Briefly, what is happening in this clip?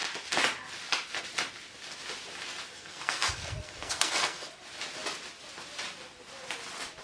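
Plastic bubble wrap crinkling and rustling in irregular crackles as it is handled and peeled away from a wrapped doll.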